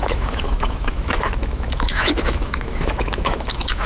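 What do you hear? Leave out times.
Close-miked eating of spiced crayfish: irregular crunches and sharp cracks of shell being peeled by hand, with biting and chewing in between. A steady low hum runs underneath.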